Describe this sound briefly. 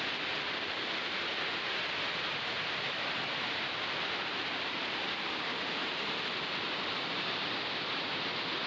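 Water pouring over the spillway of an old stone gravity dam, a loud, steady rush of falling water.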